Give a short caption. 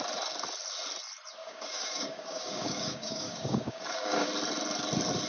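Steel turning tool cutting into a wooden blank spinning on a wood lathe: a continuous rough scraping, broken again and again by short gaps as the tool eases off the wood, over a faint steady hum.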